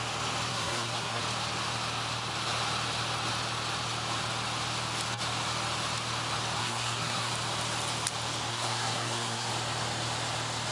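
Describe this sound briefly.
A large engine running steadily at one speed, an even deep hum with a noisy wash over it.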